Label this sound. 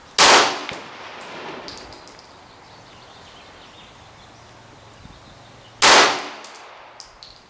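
pistol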